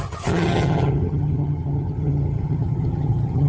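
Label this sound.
car engine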